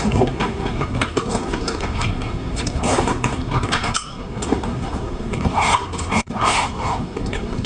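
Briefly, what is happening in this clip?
A person eating: chewing, with frequent irregular clicks and taps of chopsticks against a glass rice bowl.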